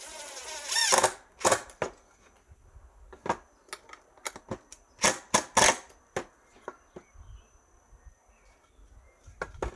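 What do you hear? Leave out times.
Cordless drill whirring in two short runs as it drives into a piece of wood.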